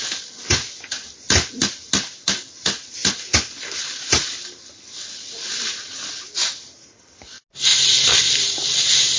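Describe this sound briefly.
A blade chopping at a bundle of dry grass stalks.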